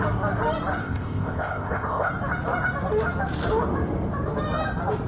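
A flock of waterfowl calling, many overlapping calls in a steady chatter.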